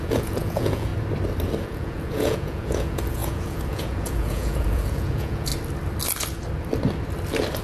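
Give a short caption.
A person eating by hand, chewing and crunching mouthfuls of rice with raw vegetables, with scattered sharp clicks. A steady faint hum runs underneath.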